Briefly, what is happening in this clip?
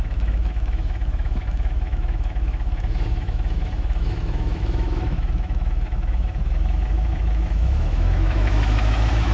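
MerCruiser 140 hp 3.0-litre (181 cid) four-cylinder sterndrive engine, freshly fitted with new points, condenser, cap, rotor and plugs, running at a steady idle.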